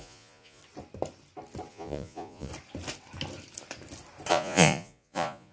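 Roasted peanut halves and jaggery syrup being stirred and scraped by hand in a steel bowl, making a run of light clicks and scrapes against the metal. About four and a half seconds in, a loud, short pitched sound rises over the mixing.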